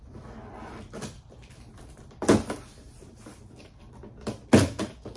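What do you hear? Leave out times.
Tape seal on top of a cardboard box being cut and pulled open, with faint scraping and several sharp knocks on the cardboard.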